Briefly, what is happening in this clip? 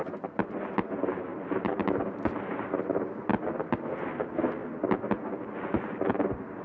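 Aerial fireworks shells bursting. A few separate bangs come first.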